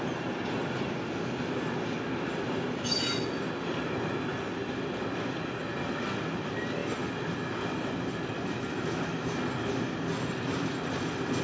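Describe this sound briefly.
Freight train of covered wagons rolling over a level crossing.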